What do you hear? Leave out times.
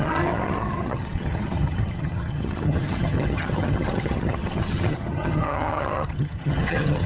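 Mountain bike rolling along a rough dirt singletrack: a steady rumble of wind on the microphone and tyres on dirt, with irregular rattles and knocks from the bike over bumps and ruts.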